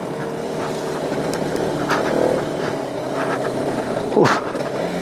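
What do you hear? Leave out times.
Single-cylinder trail motorcycle engine running under load on a slick dirt climb.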